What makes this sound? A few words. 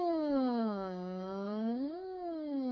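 singing voice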